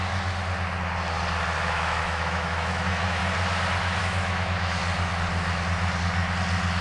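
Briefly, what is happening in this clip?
John Deere 7810's six-cylinder diesel engine running steadily under load as a low, even drone, powering front and rear disc mowers cutting grass.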